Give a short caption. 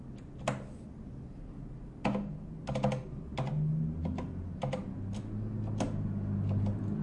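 Computer keyboard keystrokes: scattered, irregular key clicks as a username and password are typed at a login prompt.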